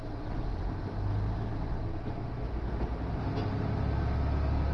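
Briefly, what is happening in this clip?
Diesel railcar on the non-electrified Iiyama Line, heard from inside the car.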